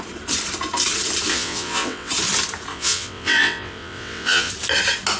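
Popcorn and crushed Kit Kat pieces being tossed and stirred in a stainless steel pot, a dry rustling in repeated swells. Then several sharp clinks of dishware over the last two seconds.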